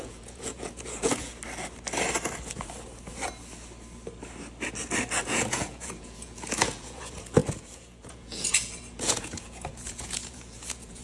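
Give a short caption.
Hands unpacking a cardboard shipping box: cardboard and paper rustling and scraping, and plastic bubble wrap crinkling, in irregular bursts with a few sharp knocks.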